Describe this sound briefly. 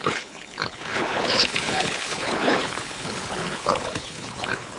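Pigs grunting and oinking in short, repeated calls, with a few sharp knocks among them.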